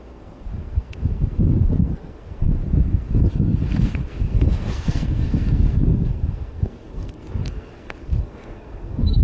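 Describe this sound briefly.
Wind buffeting the microphone in uneven gusts.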